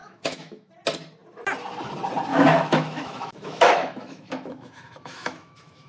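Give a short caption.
Workshop assembly sounds.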